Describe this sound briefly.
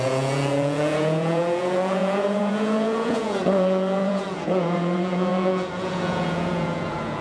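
Rally car engine accelerating hard.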